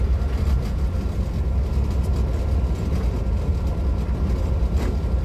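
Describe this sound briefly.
Steady low rumble of a V/Line N class diesel locomotive running at speed, heard from the cab.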